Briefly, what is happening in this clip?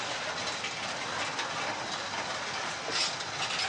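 Freight train of covered hopper wagons rolling past with a steady rumble of wheels on rail and clacks over the rail joints.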